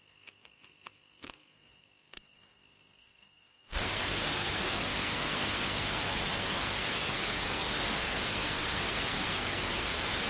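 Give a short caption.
Audio channel of an analog FPV video receiver: a low hiss with two steady high-pitched whine tones and a few sharp crackles.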